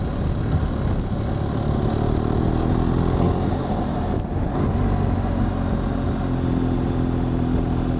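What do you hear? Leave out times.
BMW R1200GS boxer-twin engine running under way, with wind and road noise.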